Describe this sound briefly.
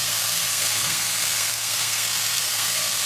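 Minced pork and diced vegetables sizzling steadily in a hot wok, with a few brief knocks along the way.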